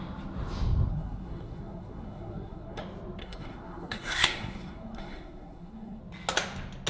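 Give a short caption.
Low rubbing and shuffling handling noise.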